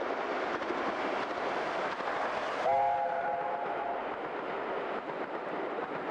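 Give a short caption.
Continuous steam train running noise, rumbling and rattling, that changes abruptly a few times.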